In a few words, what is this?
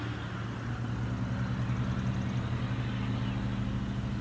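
engine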